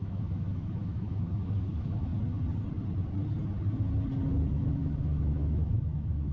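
Car engine running, heard from inside the cabin as a steady low rumble that rises slightly in pitch and level about three and a half seconds in. It cuts off suddenly near the end.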